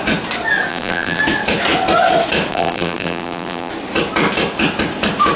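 A hand tapping on a concrete floor to call a puppy: a run of irregular light taps, with a few faint, short, high-pitched squeaks between them.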